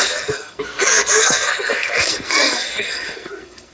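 A man laughing in several short breathy bursts of chuckling, dying away near the end.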